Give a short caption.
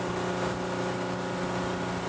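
Tow boat's engine running steadily at speed, one even pitched drone over the rush of wind and wake water.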